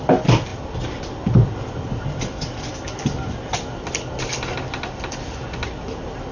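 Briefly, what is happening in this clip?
Trading cards and packs being handled on a tabletop: scattered taps, clicks and light knocks.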